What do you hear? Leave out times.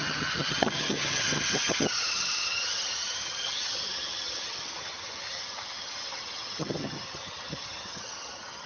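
Electric motor of a radio-controlled car whining, its pitch rising and falling again and again as it speeds up and slows down, with bursts of hiss from tyres on wet pavement.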